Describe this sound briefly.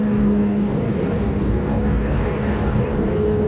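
Sea-Doo RXP-X 300 personal watercraft's supercharged three-cylinder engine running steadily under way.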